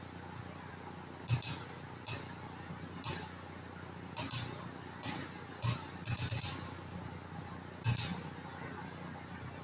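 Soft, scattered clicks on a computer, one or two at a time every second or so, with a quick run of four or five clicks about six seconds in.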